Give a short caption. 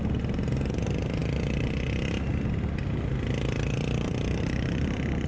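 Kymco Super 8 125cc scooter's single-cylinder four-stroke engine running steadily while being ridden, with road and wind noise.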